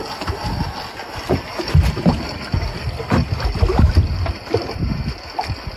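Small-boat sea ambience: water lapping against the hull, with several low thuds and gusts on the microphone around the middle.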